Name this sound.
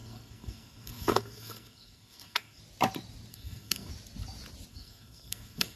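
clicks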